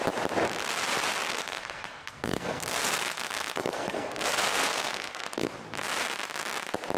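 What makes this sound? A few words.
firework cake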